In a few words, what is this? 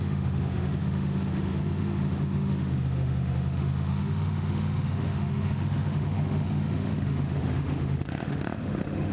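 truck engine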